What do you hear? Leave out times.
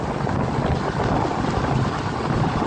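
Wind buffeting the microphone over the low, steady rumble of a vehicle moving along a paved road.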